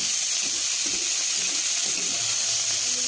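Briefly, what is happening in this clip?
Water spinach and spice paste sizzling steadily in hot oil in a wok while a spatula stirs and scrapes through it, with a few short scrapes and knocks of the spatula against the pan.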